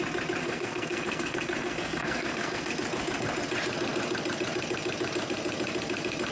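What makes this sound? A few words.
Stirling engine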